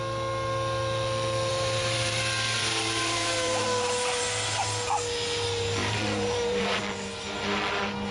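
Radio-controlled model helicopter in flight: a steady motor whine with rotor noise, its pitch wavering slightly as it manoeuvres, and a rushing sound that swells a few seconds in.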